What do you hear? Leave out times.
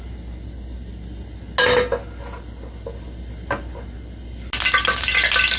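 A metal frying pan is set down on a portable gas stove with one sharp clank.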